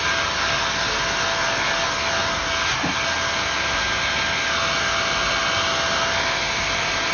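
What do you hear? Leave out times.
Handheld hair dryer running steadily on one setting, blowing on a freshly painted canvas to dry the wet acrylic paint; an even rush of air with a faint steady whine.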